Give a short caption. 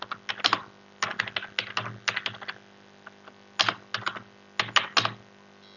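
Typing on a computer keyboard: sharp key clicks in short, irregular bursts with pauses between them, over a steady low hum.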